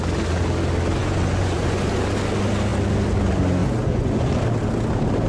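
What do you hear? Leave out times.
All-terrain vehicle engine running hard at speed over bog terrain, its note wavering up and down with the throttle, over a steady rushing noise.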